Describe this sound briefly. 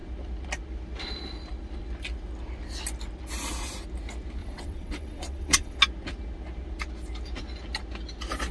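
Metal spoon clinking and scraping against a glass food container, with chewing, over a steady low hum.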